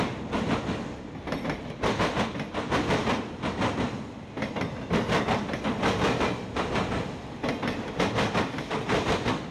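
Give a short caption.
Freight train's coil cars and autorack cars rolling past close by: a steady loud rumble with rapid clickety-clack of steel wheels over the rail joints.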